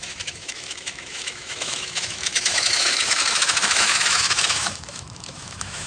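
Footsteps crunching through dry fallen leaves, growing louder as they approach and loudest from about two and a half to four and a half seconds in, then stopping suddenly.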